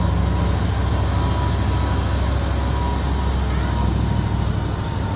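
A heavy engine running steadily: a deep low rumble made of rapid even pulses, with a faint thin whine above it.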